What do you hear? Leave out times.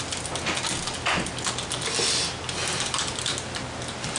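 Small plastic clicks and snaps from the joints and panels of a Terrorcon Cliffjumper Transformers figure being twisted by hand into car mode.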